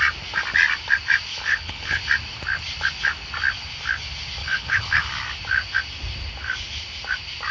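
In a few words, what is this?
duck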